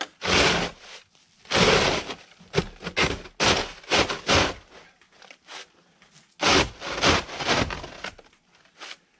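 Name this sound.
snow shovel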